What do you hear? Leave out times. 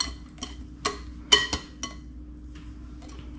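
Metal wire whisk clinking and tapping against a glass mixing bowl as thick banana bread batter is whisked by hand.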